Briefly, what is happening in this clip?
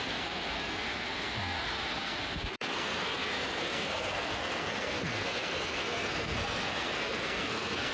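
Water of Dunn's River Falls rushing steadily down terraced limestone cascades.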